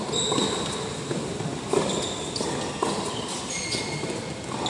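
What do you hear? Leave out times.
Tennis played on an indoor hard court: racket strikes and ball bounces that echo in the hall.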